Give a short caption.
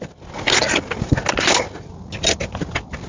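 Irregular knocks, scrapes and rustling as Rockwool stone-wool insulation batts are handled and cut to size for the wall cavities.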